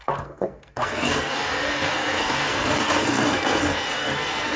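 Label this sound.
hand mixer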